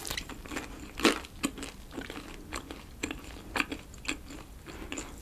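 A person biting into and chewing the crust edge of a thin black-rice-dough pizza: a string of small crisp crunches, the loudest about half a second in.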